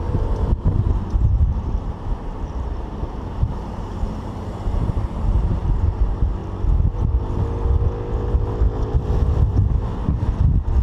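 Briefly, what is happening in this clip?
Wind buffeting the microphone of a chest-mounted camera on a moving Citycom maxi-scooter, a steady low rumble, with the scooter's engine and road and traffic noise underneath. A faint hum comes and goes a few times.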